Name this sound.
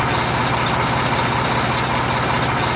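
truck engine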